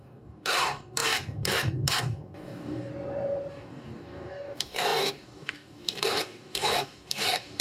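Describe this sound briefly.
Hand file and steel burnisher strokes on the steel blade of a Darex No. 8 cabinet scraper plane.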